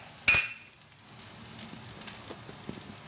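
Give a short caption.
Sliced garlic sizzling steadily in hot olive oil in a frying pan, with the spatula clicking and scraping against the pan as it is stirred.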